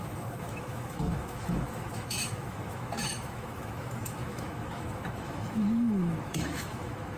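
A few sharp knocks and clinks of a utensil against a frying pan as drained penne is stirred into a hot cream sauce, over a steady low hiss of the sauce simmering. A short hummed voice sound comes about five and a half seconds in.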